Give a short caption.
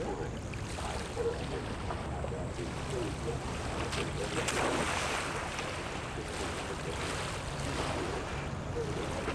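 Sea washing on a pebble shore with wind on the microphone.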